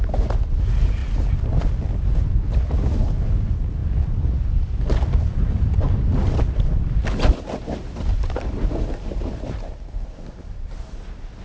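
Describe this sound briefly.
Wind rushing over an action camera's microphone as a snowboard runs through deep powder snow, with the board's hiss and crunch through the snow.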